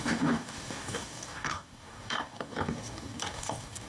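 Machined aluminium engine case parts being handled and fitted together on a workbench: a series of irregular metal clicks and knocks, the loudest about half a second in.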